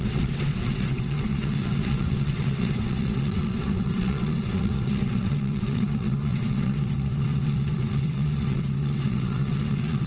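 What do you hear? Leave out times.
Motorcycle engine running steadily at highway cruising speed, heard from a camera mounted on the bike, with wind and road noise over it.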